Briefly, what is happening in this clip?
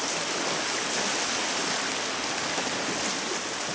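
Small sea waves washing and splashing against shoreline rocks, a steady, uneven hiss of moving water.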